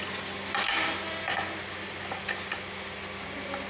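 A few light clicks and taps as hands handle a shuttle and the warp threads on a hand loom, over a steady low hum.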